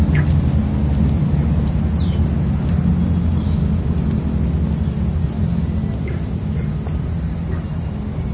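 Outdoor ambience: a steady low rumble with a few short bird chirps, one about half a second in and a falling one about two and a half seconds in.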